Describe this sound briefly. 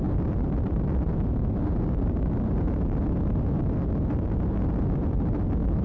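Boeing 737's jet engines at takeoff thrust, heard from inside the cabin during the takeoff roll: a very loud, steady noise, heaviest in the low end.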